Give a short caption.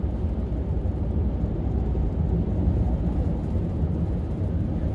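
Road and engine noise inside the cabin of a moving 2018 Dodge Grand Caravan minivan.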